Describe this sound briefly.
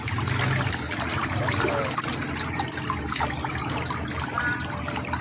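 Shallow stream running over a stony bed, a steady rush and trickle of water.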